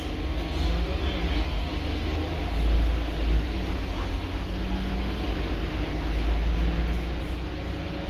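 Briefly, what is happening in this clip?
Inside a Volvo B8RLE single-deck bus on the move: a steady low diesel engine and road rumble with a whine that wavers up and down in pitch.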